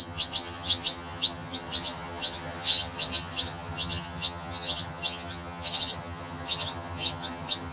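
Small birds chirping over and over: quick, high chirps, about three or four a second.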